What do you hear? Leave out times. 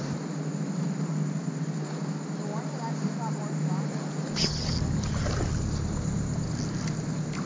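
A steady low drone, like an engine running.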